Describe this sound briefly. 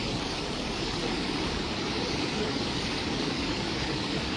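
Muddy floodwater rushing in a fast, turbulent torrent: a steady, unbroken rushing noise.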